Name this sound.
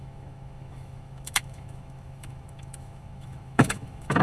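pliers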